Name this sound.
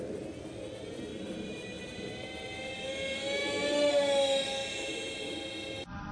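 model airplane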